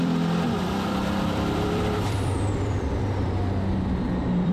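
Diesel drag truck's engine heard loud and steady from inside the cab. About two seconds in, a high whistle sets in and falls steadily in pitch: the turbo winding down.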